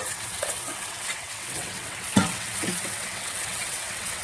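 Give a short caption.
Boiled noodles tipped from a steel bowl onto vegetables frying in a hot pan: a steady sizzle.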